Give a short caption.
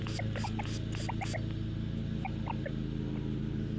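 Lawn mower engine running steadily in the background.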